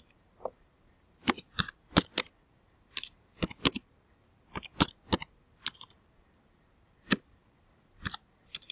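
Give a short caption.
Typing on a computer keyboard: a few dozen irregular key clicks, some in quick runs and others with pauses between them.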